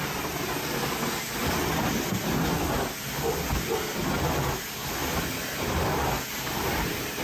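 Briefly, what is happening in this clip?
Carpet-cleaning hot water extraction: a steady hiss and rush of the wand's spray and vacuum suction, with scattered short knocks and clicks throughout.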